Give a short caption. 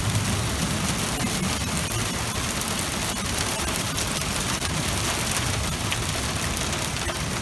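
Rain mixed with small ice pellets pattering steadily on a car's metal hood and windshield: a dense, even patter of fine ticks.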